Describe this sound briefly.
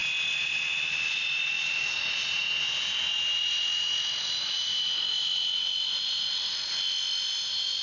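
English Electric Canberra's Rolls-Royce Avon turbojet spooling up just after a cartridge start.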